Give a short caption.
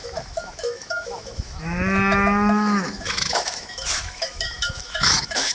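Animal bells clinking irregularly among grazing livestock.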